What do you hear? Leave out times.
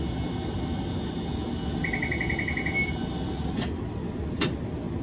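Hiroshima Electric Railway 1000 series Green mover LEX low-floor tram running between stops, heard from inside the car as a steady rumble.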